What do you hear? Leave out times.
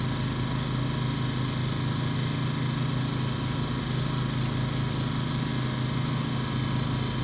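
An engine idling steadily, a constant low hum with steady overtones that does not change.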